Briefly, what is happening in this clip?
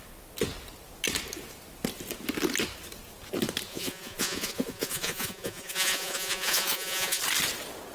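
A large black plastic sheet crinkling as it is handled and draped over a wooden frame.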